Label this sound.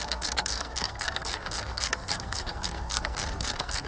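injector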